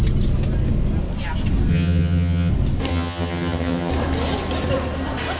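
Low engine and road rumble heard from inside a moving coach bus for about three seconds. It then switches suddenly to a quieter, steady background hum with faint voices.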